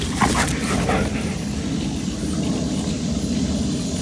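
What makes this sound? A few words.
dog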